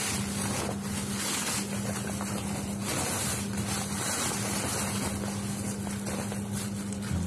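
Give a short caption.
Thin plastic packaging crinkling and rustling in irregular bursts as it is unwrapped by hand.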